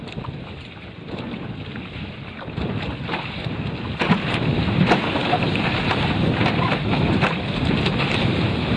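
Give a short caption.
Water rushing and splashing over the bow of a small sailing catamaran as it picks up speed, with wind buffeting the microphone.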